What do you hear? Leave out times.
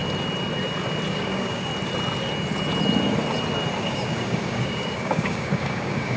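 Outdoor show-ground background.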